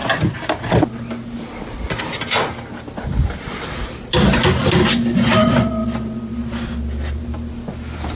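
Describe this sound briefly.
Metal loaf pans being set down and slid across wire oven racks: a few scattered clinks and knocks.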